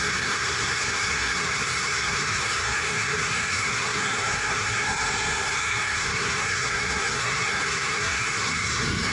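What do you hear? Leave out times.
DIY CNC drilling machine running while drilling holes in a printed circuit board.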